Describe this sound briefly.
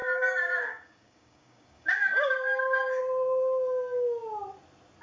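Small shaggy dog howling: two long howls with a short pause between.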